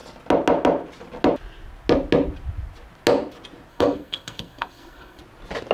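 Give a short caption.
A hand tool working wood.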